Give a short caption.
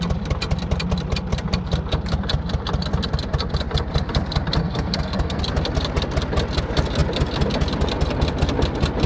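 Tractor-mounted Vicon pendulum fertiliser spreader running off the PTO, its swinging spout mechanism making a fast, even mechanical clatter over the steady tractor engine.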